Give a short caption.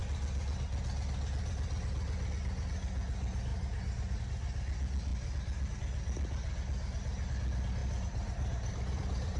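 V-twin engine of an Indian Chieftain Dark Horse motorcycle running at a steady idle, deep and loud.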